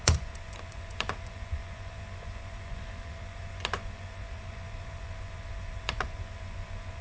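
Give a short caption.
Computer keyboard keystrokes and mouse clicks, scattered and irregular with a few quick runs, over a steady low hum.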